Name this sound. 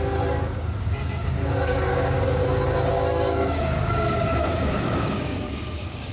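train horn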